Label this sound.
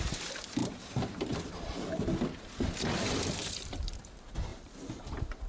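knocks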